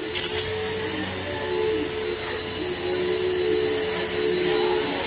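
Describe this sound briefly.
A steady machine-like hum with a constant high whine, and a few short scrapes and clinks of a knife against a metal baking pan.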